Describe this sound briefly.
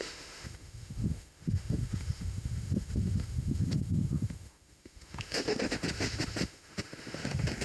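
Footsteps crunching through deep snow, uneven.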